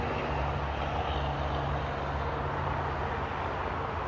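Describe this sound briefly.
Steady noise of road traffic, with a heavy low rumble.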